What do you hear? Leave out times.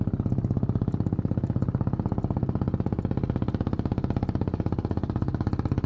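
A steady low engine drone that hardly changes.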